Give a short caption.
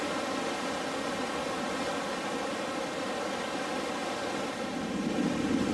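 Steady outdoor rushing noise.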